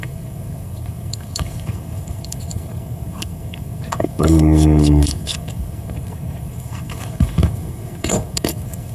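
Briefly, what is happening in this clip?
Small repair tools and the parts of a Sony A7V camera body clicking and tapping as the top cover is worked loose: scattered light clicks.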